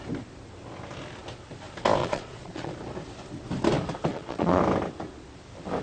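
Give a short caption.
Irregular knocks, bumps and rustling in a small boat cabin: handling noise and footsteps from someone carrying a handheld camera through the cabins.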